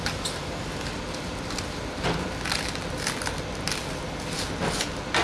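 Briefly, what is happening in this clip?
Clear plastic stretch wrap crinkling and rustling in short crackles as it is cut and peeled off an acrylic plate, over a steady background hiss.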